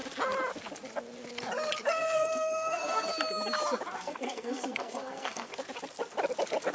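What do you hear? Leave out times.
A flock of chickens clucking while pecking at food.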